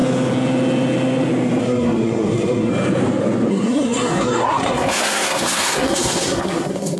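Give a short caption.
Piaggio Zip 50 scooter engine held at a steady high note at full throttle, with wind rush.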